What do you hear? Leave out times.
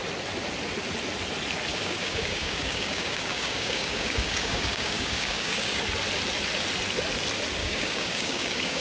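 A rocky mountain stream rushing steadily over stones.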